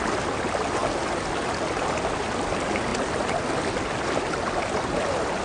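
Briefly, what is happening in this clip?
Heavy rain pouring onto a water surface: a steady, even rush of splashing, with now and then a short falling plink.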